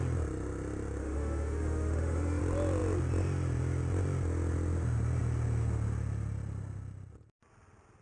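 Suzuki Gixxer 155's single-cylinder engine running through a replica Akrapovic exhaust while the bike is ridden, its note rising and falling with the throttle over wind and road noise. The sound cuts off abruptly about a second before the end.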